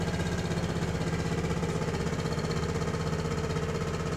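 Fishing boat's engine running steadily with a fast, even chug.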